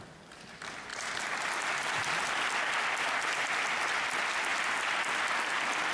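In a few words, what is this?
applause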